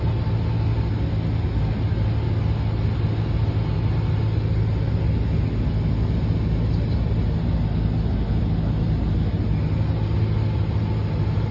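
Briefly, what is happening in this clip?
Cessna 172's engine and propeller droning steadily as heard inside the cabin, a deep, even hum.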